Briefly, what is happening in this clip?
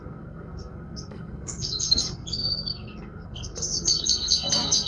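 European goldfinch singing: bursts of fast, high twittering phrases with short pauses between them, over a low steady hum.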